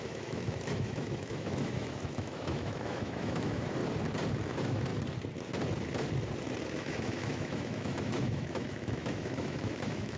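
Fireworks barrage: aerial shells and firecrackers going off in rapid, overlapping bangs without a break, loud throughout.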